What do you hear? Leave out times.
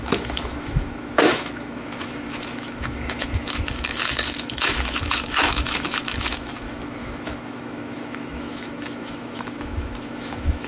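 Trading-card pack wrappers and box packaging being torn open and crinkled by hand in three bursts, with a few sharp clicks in between.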